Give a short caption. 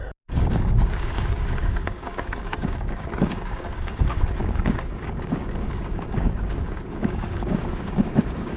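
Wind buffeting the camera's microphone while riding a tandem bicycle, with tyres crunching and clicking over a gravel track.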